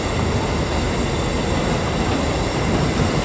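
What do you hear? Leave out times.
Steady hiss of steam escaping from beneath a 1929 Sentinel steam waggon, running on without a break.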